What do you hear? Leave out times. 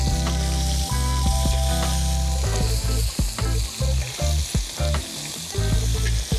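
Bone-in pork steaks frying in oil in a cast-iron sadj pan over very hot charcoal, with a steady sizzle. Metal tongs clink and scrape now and then as the meat is turned.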